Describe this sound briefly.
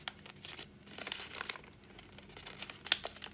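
Origami paper crinkling and rustling under the fingers as it is folded and creased, in irregular runs of small crackles with short pauses between them.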